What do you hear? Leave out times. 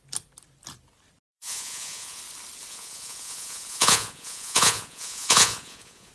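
Slime being squeezed and poked by hand, with many irregular crackles and pops. The sound runs through three clips.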